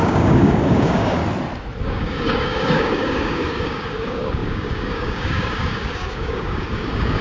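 Small waves washing over the shallows at the shoreline, with wind buffeting the microphone. The sound dips and changes in tone about one and a half seconds in, then goes on as a steady rush.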